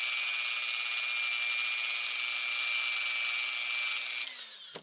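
Dremel rotary tool with a buffing pad running steadily against the side of a Glock trigger bar, polishing the metal: a steady high whine over a rubbing hiss. About four and a half seconds in it is switched off and spins down, its pitch falling before it stops.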